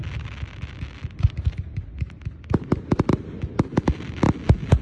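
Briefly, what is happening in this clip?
Aerial fireworks bursting in rapid, irregular volleys of sharp bangs, with stretches of crackling hiss between the reports.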